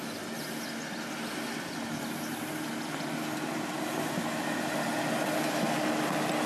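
Jeep Wrangler Unlimited engine running at a low, steady crawl as the vehicle comes down a rocky dirt trail, its hum growing louder as it draws near, with small clicks of stones under the tyres.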